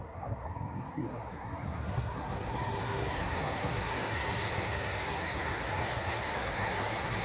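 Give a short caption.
ICE high-speed electric train passing at speed.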